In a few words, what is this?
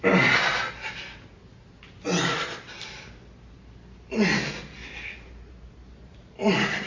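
breathing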